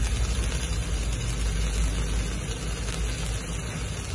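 Diced mixed vegetables sizzling steadily in a hot frying pan.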